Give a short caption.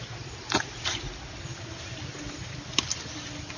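Water spinach (kangkong) being picked by hand.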